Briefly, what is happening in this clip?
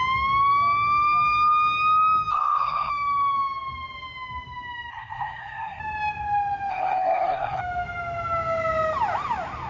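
Fire-rescue ambulance siren, sounding while the unit transports under emergency.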